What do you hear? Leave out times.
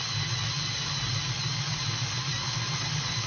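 Electric screwdriver's motor whirring steadily as it drives a manual burr coffee grinder, grinding coffee beans.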